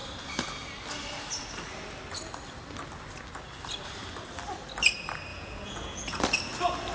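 Table tennis rally: the plastic ball clicks off the rackets and the table at irregular intervals, with short squeaks from the players' shoes on the court floor. A quick run of louder clicks comes near the end as the point finishes.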